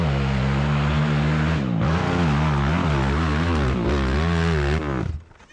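Engine of an off-road hill-climb machine revving hard, its pitch rising and falling over and over as the throttle is worked. It stops abruptly about five seconds in.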